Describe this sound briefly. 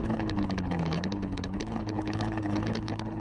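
Engine of a vehicle following a downhill inline skater, running steadily with its pitch rising and falling slowly as it eases off and speeds up, over a rush of wind noise.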